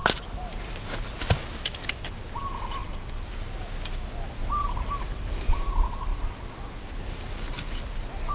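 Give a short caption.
A wooden baton striking the spine of a fixed-blade knife, driving it through a stick on a stump to split kindling.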